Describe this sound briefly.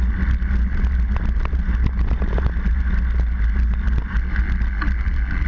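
Steady rumble and rattle of a mountain bike riding a dirt trail, heard through a camera mounted on the seatpost: tyre and frame vibration shaking the camera, with scattered clicks and knocks from the bumps.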